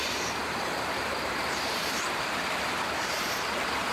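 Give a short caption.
A steady, even hiss, with a few faint ticks scattered through it.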